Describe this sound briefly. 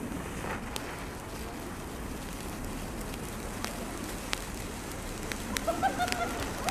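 A 3-inch cone fountain firework burning.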